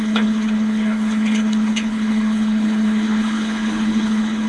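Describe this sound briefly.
Heavy-duty wrecker's engine and hydraulics running at a steady, unchanging hum during a recovery. A few light metallic clicks from the rigging are heard over it.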